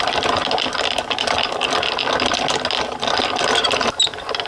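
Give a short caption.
Plastic yarn ball winder spinning as yarn winds onto it into a cake, its mechanism giving a fast, dense clatter of clicks.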